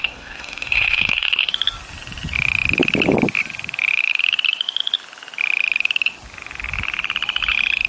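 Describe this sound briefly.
A chorus of frogs calling.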